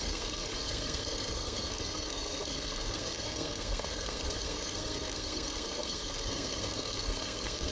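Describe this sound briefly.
Water boiling in a stainless steel steamer pot.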